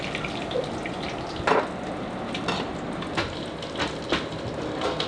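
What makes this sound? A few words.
frying pan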